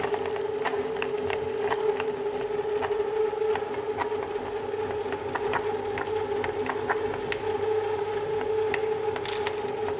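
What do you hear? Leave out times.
Motor-driven cast-metal meat grinder running steadily with a constant hum, its auger turning, while frequent small crackles and crunches come from leftover bits being crushed in the barrel.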